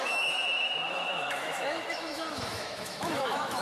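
A futsal ball struck and bouncing on the hard court of an echoing gymnasium, several short knocks, under voices shouting in the hall. A steady high tone sounds for about the first two seconds.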